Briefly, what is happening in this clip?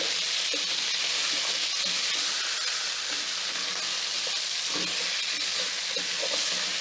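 Broiler chicken pieces sizzling in a pot as the last of the boiling liquid cooks off and they begin frying in their own fat, with a wooden spoon stirring and scraping against the pot.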